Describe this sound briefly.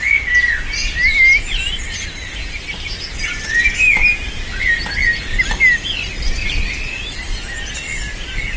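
Songbirds singing and chirping, several at once, in quick overlapping trills over a steady low rumble.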